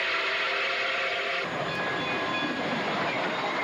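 Nickel Plate Road 765, a 2-8-4 Berkshire steam locomotive, sounding its steam whistle as a steady chord of several tones for about two seconds, which cuts off suddenly. The locomotive then rushes past close by with a loud, steady roar of running gear and exhaust.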